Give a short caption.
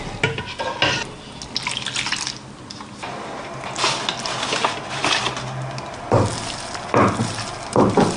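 A wooden spatula stirs steamed sticky rice in a frying pan, with warm coconut-milk syrup ladled over it, scraping and sloshing through the wet rice.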